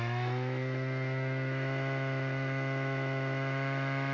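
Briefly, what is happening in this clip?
Ryobi RY25AXB 25cc two-stroke jet fan leaf blower running and being revved.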